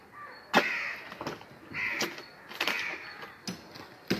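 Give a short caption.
Crows cawing over and over, mixed with several sharp knocks from the plinth beam's formwork shuttering being struck loose.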